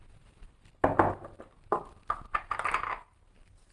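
Hands working a soft butter-and-sugar sablé dough in a glazed ceramic bowl: a sharp knock about a second in, then several short squishing, rustling noises over the next two seconds.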